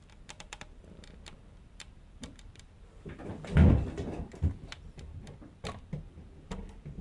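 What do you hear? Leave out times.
Handling noise as the filming phone is picked up and moved into place: scattered light clicks and rubs.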